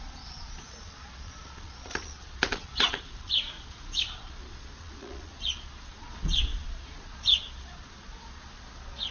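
Small birds chirping: short high chirps repeated every half second to a second, with a few sharp clicks around two and a half seconds in and a low bump about six and a half seconds in, over a faint low rumble.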